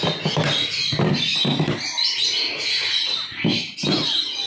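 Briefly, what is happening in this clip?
Newborn kittens squeaking and mewing in many short, high calls as they are picked up by hand, with soft bumps from the handling.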